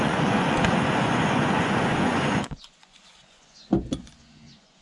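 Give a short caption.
Metal engine parts clinking and knocking as a two-stroke engine's crankcase, shaft and gears are handled.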